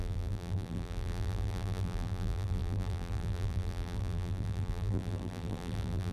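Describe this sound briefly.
Strong wind buffeting the microphone: a loud, steady, gusting rumble that stays low-pitched.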